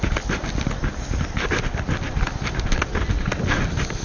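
Footsteps at a steady walking pace, about two a second, picked up by a chest-mounted action camera, over a low rumble of handling noise.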